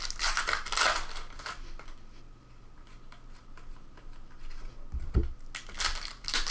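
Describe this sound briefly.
Foil trading-card pack wrappers crinkling and tearing as packs are opened by hand, in three spells of rustling.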